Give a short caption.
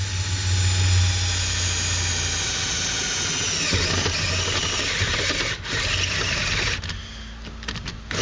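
Pneumatic air drill boring a 5/8-inch hole through the vehicle's sheet-metal body panel.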